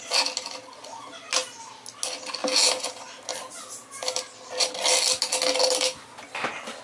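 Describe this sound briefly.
Sterling silver Bismarck-link chain bracelet clinking and rattling against itself and the bench as it is handled, with small metal clicks of its box clasp.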